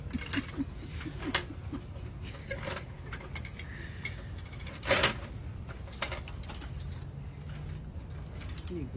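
Irregular metallic clicks and clanks of a hand tool being worked under a truck's front end, with the sharpest clank about five seconds in.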